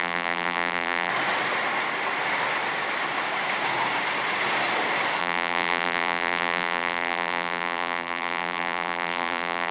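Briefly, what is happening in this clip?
Miniature park train rolling along its track, heard from a rear passenger car: a steady rolling noise of the cars' wheels on the rails.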